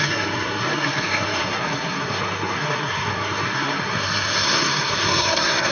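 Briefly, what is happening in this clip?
Jet variable-speed bandsaw running.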